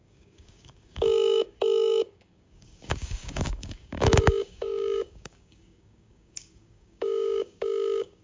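A phone's outgoing-call ringing tone from its speaker: a double ring, two short beeps together, repeating about every three seconds, three times. Around the middle there is a burst of rustling handling noise against the phone.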